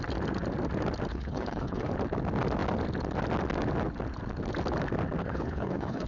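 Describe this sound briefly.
Wind buffeting the microphone of an action camera on a mountain bike riding down a gravel dirt track, mixed with the rattle and jolts of the bike over loose stones.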